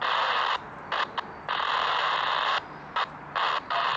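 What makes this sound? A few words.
radio scanner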